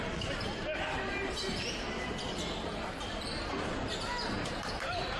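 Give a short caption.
Gym game sounds: a crowd talking and calling out in a large, echoing hall, with a basketball being dribbled on the hardwood court and short knocks throughout.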